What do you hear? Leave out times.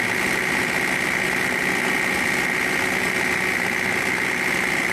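Diesel injection-pump test bench running steadily, driving an Isuzu 4HG1 inline four-plunger injection pump with its lines feeding the bench's test injectors. The pump is being calibrated.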